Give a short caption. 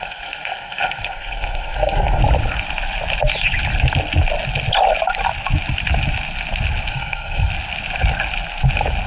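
Water sloshing and gurgling around an underwater camera, full of small scattered clicks and crackles.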